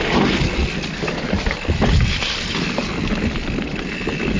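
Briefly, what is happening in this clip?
Wind rumbling on the microphone outdoors, with scattered irregular knocks.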